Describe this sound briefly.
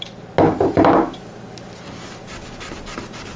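Two short hisses of an aerosol can of CSM-3 degreaser sprayed onto a cotton pad.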